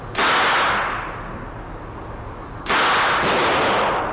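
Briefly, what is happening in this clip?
Semi-automatic shots from a GSG-16 .22 LR rifle fired one at a time.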